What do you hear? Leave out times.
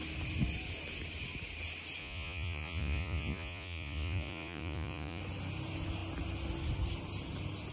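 Steady, high-pitched chorus of insects.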